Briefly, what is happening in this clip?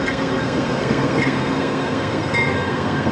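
Amtrak GE P42DC diesel locomotive and its passenger cars passing: engine hum and wheel-on-rail noise swell as the locomotive goes by.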